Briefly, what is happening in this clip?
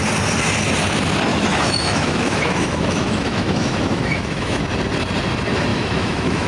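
Slow freight cars rolling past: steel wheels rumbling and clacking on the rails, with a faint high wheel squeal at times.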